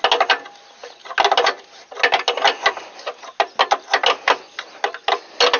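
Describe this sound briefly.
Hand ratchet wrench cranked in repeated short strokes, each stroke a quick run of pawl clicks, tensioning a rubber crawler track.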